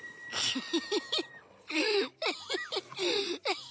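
People laughing in short, breathy bursts, with a long steady high-pitched squeal through the first second and a half.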